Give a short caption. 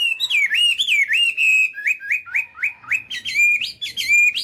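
Chinese hwamei singing loudly: three long bouts of rapid, repeated whistled notes that bend up and down in pitch, separated by short pauses.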